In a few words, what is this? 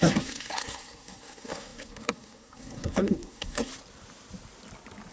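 fish handling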